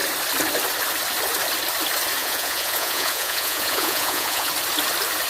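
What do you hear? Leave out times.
Tinguiririca River's water rushing steadily.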